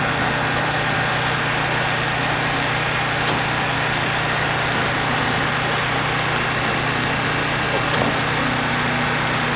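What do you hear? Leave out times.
Heavy diesel engine idling steadily.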